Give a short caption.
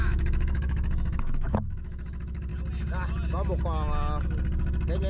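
Small fishing boat's engine running steadily under way, a loud low drone.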